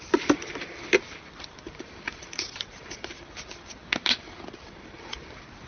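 Plastic bubble-bath bottles handled, giving light scattered taps and clicks, with one sharper click about four seconds in.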